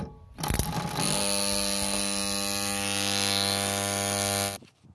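Single-phase pump starter's contactor: a couple of short rattling bursts, then a loud steady electrical buzz with a deep mains hum that cuts off suddenly near the end.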